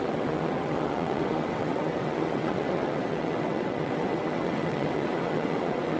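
PP/PET strapping extrusion line running: a steady, even machinery noise from the extruder and its drive, with a faint steady high tone over it.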